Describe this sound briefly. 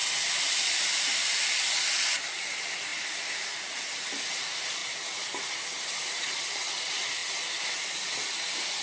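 Grated coconut, sugar and milk hissing and sizzling in a hot nonstick pan as a wooden spatula stirs them: the milk cooking down in the ghee.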